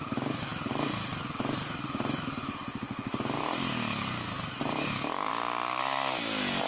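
Honda XR250 Tornado's single-cylinder four-stroke engine running at low speed with repeated short throttle blips, then revved up and back down near the end.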